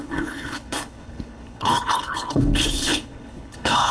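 A man sipping noisily from a mug, then a short burp.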